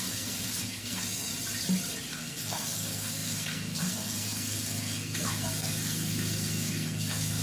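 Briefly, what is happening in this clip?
Bathroom sink tap running, the stream broken up again and again as water is splashed with the hands, with a few light knocks.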